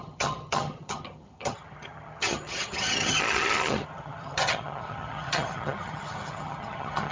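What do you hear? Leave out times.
Cordless drill driving screws into a wooden header to fasten box-rail mounting brackets.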